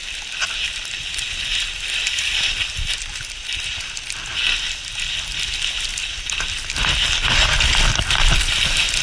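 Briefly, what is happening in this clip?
Skis sliding and scraping over snow during a downhill run, a steady crackling hiss.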